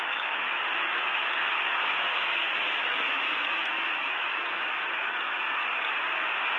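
Steady, even hiss like radio static, with no engine note, impacts or other distinct sounds in it.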